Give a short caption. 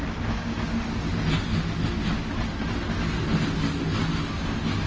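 Railroad cars of a passing train rolling by on the track: a steady low rumble with frequent clicks of the wheels over rail joints, and a few brief, faint wheel squeals.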